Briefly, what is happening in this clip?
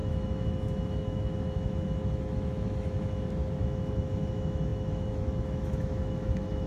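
Cabin noise of an Embraer 175LR climbing after takeoff: a steady low rumble of airflow and its twin GE CF34-8E turbofans, with a steady whine of a few pitched tones over it.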